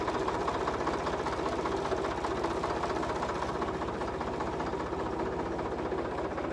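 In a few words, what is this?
tractor engine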